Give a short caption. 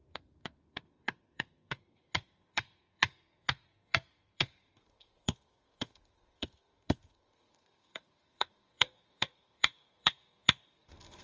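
Wood knocking on wood.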